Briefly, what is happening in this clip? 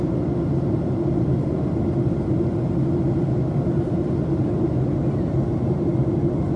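Steady low drone of a jet airliner's engines and rushing airflow, heard from inside the passenger cabin during descent.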